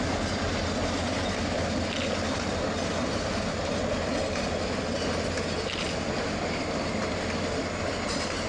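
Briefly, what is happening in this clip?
Diesel-hauled passenger train passing.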